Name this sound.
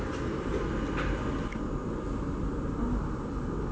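subway train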